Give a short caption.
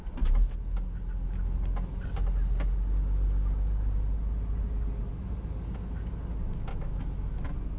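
Scania S460 truck's diesel engine heard from inside the cab, a low drone under load as the truck gathers speed. The engine note climbs in steps.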